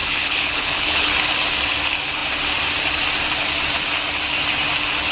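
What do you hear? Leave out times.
Chicken wings and onions sizzling as they fry in oil in a nonstick wok, with a wooden spatula stirring them and a few sharp knocks against the pan.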